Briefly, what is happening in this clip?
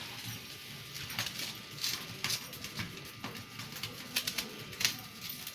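Red onion being peeled with a small kitchen knife: the dry, papery skin crackling and the blade scraping and clicking in irregular little clicks over a faint steady hiss.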